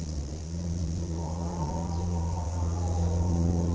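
A faint, steady low hum, with a faint whine about a second in that rises slowly and then falls away over the next two seconds.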